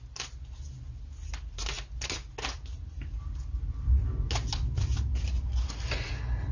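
A deck of tarot cards being shuffled by hand: irregular sharp card flicks and slaps, a few a second, over a low steady hum.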